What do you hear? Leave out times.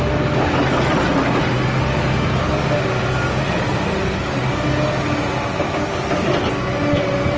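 Caterpillar 316E L hydraulic excavator working: its diesel engine runs steadily under load with a wavering whine over the drone.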